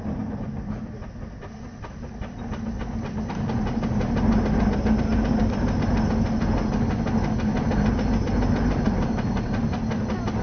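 Steam donkey (steam-powered logging winch) running under steam to haul logs in on the main line, with a hiss and a steady engine hum. It grows louder about three seconds in, then holds steady as the engine works.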